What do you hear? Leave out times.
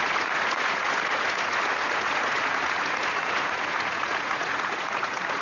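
A large crowd applauding.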